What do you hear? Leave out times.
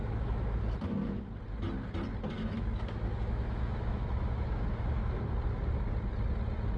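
Vintage Northwest cable-operated crawler shovel working: its engine runs loudly and steadily under load as the dipper digs into the dirt pile and swings.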